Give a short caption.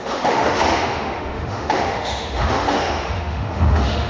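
Squash rally.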